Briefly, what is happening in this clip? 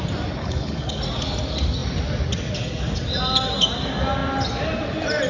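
A basketball dribbling and bouncing on a hardwood gym floor, amid the echoing voices of players and spectators in a large hall. A few short, high-pitched squeaks cut through now and then.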